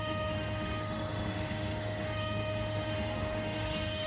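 Jet airliner engines running steadily on the ground: a continuous high whine with one strong tone, over a broad rumble and rush.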